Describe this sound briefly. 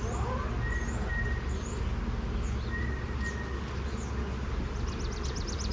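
Honeybees humming steadily around an open hive, with small birds calling over it.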